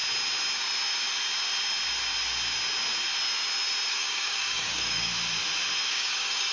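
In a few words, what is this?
cordless drill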